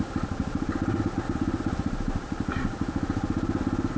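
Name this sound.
motorcycle engine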